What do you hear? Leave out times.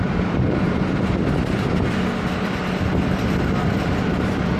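Steady mechanical hum over a low, uneven rumble.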